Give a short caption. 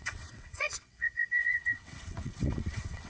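Footsteps swishing through grass.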